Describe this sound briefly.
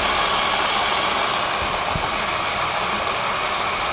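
Electric food processor running steadily, its blade puréeing a thick bean and artichoke dip.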